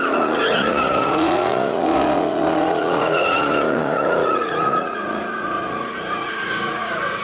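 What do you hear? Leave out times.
Chevrolet Camaro doing donuts: the tyres squeal without a break, wavering in pitch, while the engine revs rise and fall as the driver works the throttle.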